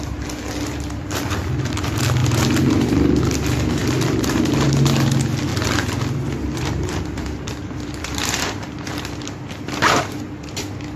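Clear plastic packaging crinkling and rustling as it is handled and a bag is pulled out of it. There is one sharper, louder crackle about nine and a half seconds in, over a low steady hum.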